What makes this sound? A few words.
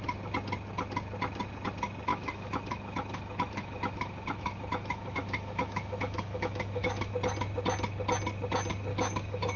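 model steam engine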